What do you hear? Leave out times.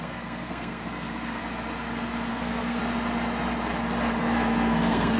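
Road traffic passing close by.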